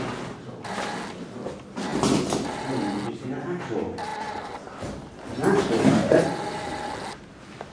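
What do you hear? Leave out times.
Indistinct voices mixed with irregular scuffing and handling noise.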